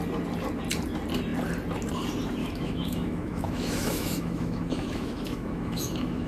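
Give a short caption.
Fingers mixing rice and curry on a steel plate: wet squishing.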